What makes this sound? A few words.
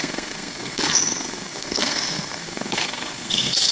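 basketball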